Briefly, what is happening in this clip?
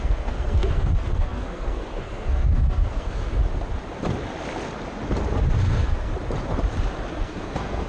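River current rushing and slapping against an inflatable raft, with sharp splashes throughout.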